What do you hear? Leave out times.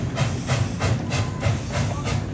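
1916 Orenstein & Koppel narrow-gauge steam locomotive with an intermediate gear drive, working slowly under load.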